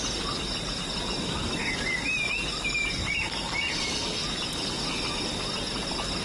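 Outdoor nature ambience: a steady insect-like hiss with a few short bird chirps about one and a half to three seconds in, and a downward whistle near the end.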